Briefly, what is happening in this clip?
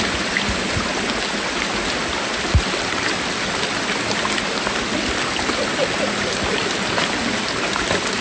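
Shallow muddy river running over rocks, a steady rush of water with a few faint scattered ticks and drips.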